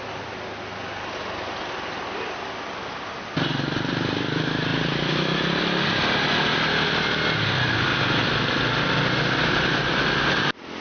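Car and motorcycle engines in street traffic with tyre and road noise. The sound jumps abruptly louder about three and a half seconds in and drops out for a moment near the end.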